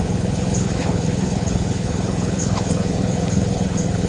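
Boat engine running steadily, a low even drone, with a few faint clicks over it.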